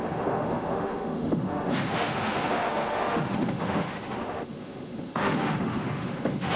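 Battle noise of gunfire and shellfire: a continuous heavy rumble, with sharp gunshot cracks several times in the second half.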